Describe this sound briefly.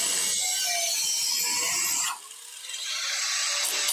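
Handheld angle grinder cutting through the rusty sheet-steel quarter panel of a 1957 Chevrolet.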